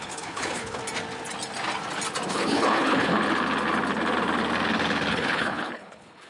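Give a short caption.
Terra turbo pan-type concrete mixer and its belt conveyor running.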